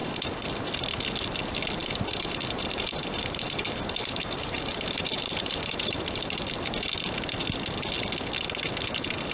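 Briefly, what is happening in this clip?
Underwater ambience heard through a camera mounted on a speargun.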